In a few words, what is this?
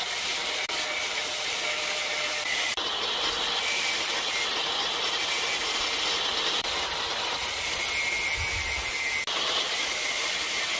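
arc welder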